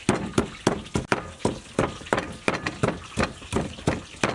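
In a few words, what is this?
mortar and pestle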